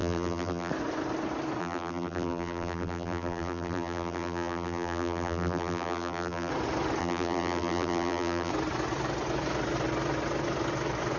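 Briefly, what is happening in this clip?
1977 Caterpillar D8K dozer's six-cylinder diesel engine idling steadily.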